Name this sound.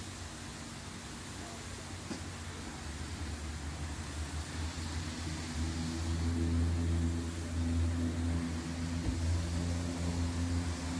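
motor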